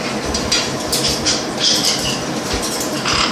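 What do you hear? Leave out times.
Paper towel crinkling and rustling in short irregular bursts as white-bellied caiques pull and bite at it inside a wire cage.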